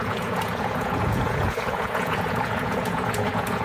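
Dry ice pellets sublimating in hot water in a stainless steel pot: a steady bubbling and fizzing as the CO2 gas escapes.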